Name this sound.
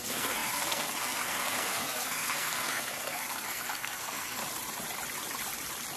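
water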